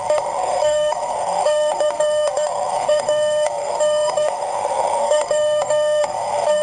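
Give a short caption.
Morse code sent on a WB9LPU GoBug semi-automatic (bug) key, heard as a keyed sidetone beep: one steady mid-pitched tone broken into quick runs of dots and longer dashes.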